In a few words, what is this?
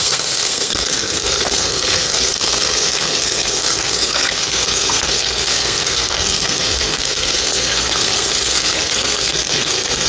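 frying food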